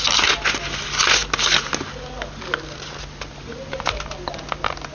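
Paper pages of a small paperback book being leafed through: a few quick rustles and flicks in the first two seconds, then faint ticks as the pages settle.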